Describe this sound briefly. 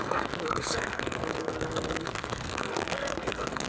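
Rain falling on the plastic covering the camera, a dense run of small ticks throughout, with scattered shouts and calls from players on the pitch.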